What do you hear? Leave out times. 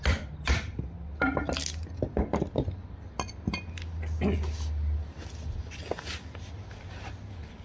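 Sharp wooden knocks of a Caleb Cox Tracker knife being driven into a small upright log to split it, coming in quick groups of two or three with pauses between.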